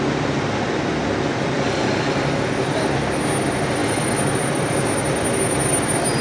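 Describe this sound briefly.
KiHa 85 diesel multiple unit pulling slowly into the platform and coming to a stop, its diesel engines giving a steady, even running noise.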